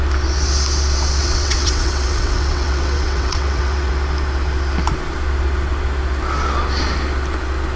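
A hard draw on an e-cigarette tank whose airflow has tightened: a faint hiss of air for about two seconds near the start, with a few faint clicks scattered through.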